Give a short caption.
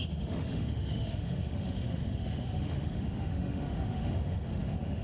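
A large crowd of motorcycle engines idling together in a steady low rumble.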